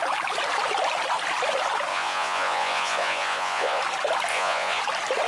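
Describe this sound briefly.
Babbling brook: running water splashing and trickling steadily, light and without any deep rumble.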